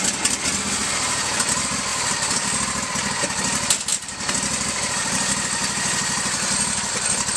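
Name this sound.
lawn mower engine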